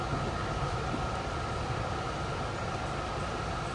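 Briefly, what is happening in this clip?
Inside a moving Long Island Rail Road M3 electric railcar.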